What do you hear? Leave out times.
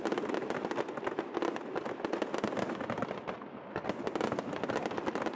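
Aerial fireworks display: many shells bursting with crackling stars, a dense run of rapid, overlapping bangs and crackles with only brief lulls.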